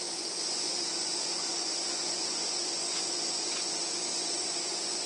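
Steady, high-pitched chorus of summer cicadas.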